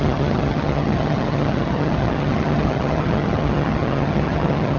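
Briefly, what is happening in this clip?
Steady surf of ocean waves washing ashore, with wind on the microphone.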